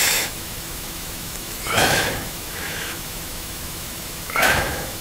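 A man breathing softly, three audible breaths about two seconds apart.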